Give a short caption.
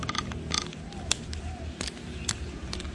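Irregular small clicks and ticks of a screwdriver turning a small screw into the plastic body of a Shimano Sienna 2500 FE spinning reel, with handling knocks of the reel, over a low steady rumble.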